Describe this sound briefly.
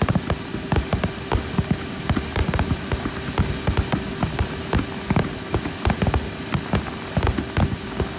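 Fireworks shells bursting over the sea.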